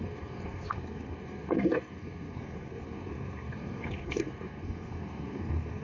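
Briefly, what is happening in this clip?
Hands groping for fish in a shallow pool of muddy water, making a few short splashes and squelches of water and mud.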